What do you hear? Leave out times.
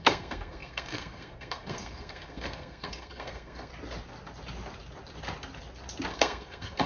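Walking footsteps on a hard floor, a steady run of soft knocks and clicks under a low room hum.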